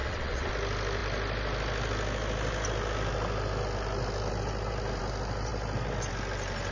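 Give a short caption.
Diesel engine of a Komatsu D31P crawler bulldozer running steadily.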